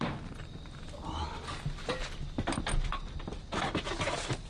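Scattered knocks and scuffs of a person clambering in through a tight entrance, with several sharp knocks spread irregularly through it.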